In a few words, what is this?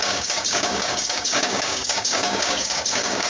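power press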